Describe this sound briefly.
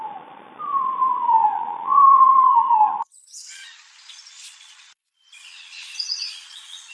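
Songbirds calling.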